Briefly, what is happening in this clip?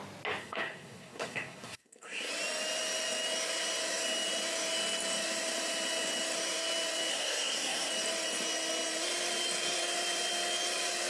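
Electric hand mixer running at a steady speed, its beaters whisking eggs and sugar in a glass bowl until the mixture turns pale.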